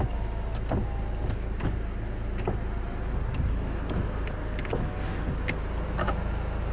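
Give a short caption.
A Kia Sportage idling, heard from inside the cabin as a steady low hum, with scattered clicks and knocks from controls and handling.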